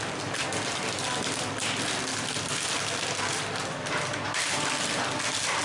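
Clear plastic bag around a laptop crinkling and rustling as hands press and pull at it, with a sharper crackle about four and a half seconds in.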